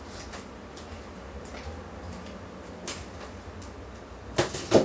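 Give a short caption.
Large cardboard TV box being worked open: scattered knocks, scrapes and clacks against the cardboard.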